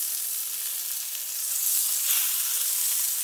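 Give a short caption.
Banana-leaf-wrapped fish parcels sizzling in mustard oil in a hot pan as they are turned over, with a few faint clicks.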